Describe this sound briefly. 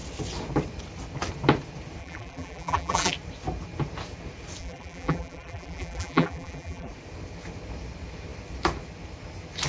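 Soft, irregular crackling, peeling and tearing noises as a flexible urethane foam rubber casting and its flashing are pulled free from the mold by hand.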